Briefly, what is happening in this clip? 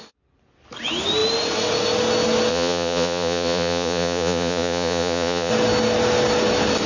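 Bissell upright vacuum cleaner running steadily with a high motor whine while sucking up shredded paper and corn kernels from carpet.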